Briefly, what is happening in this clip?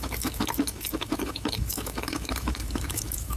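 Close-miked chewing of chalk, some pieces coated in a wet paste: a dense, continuous stream of crunching and crackling bites.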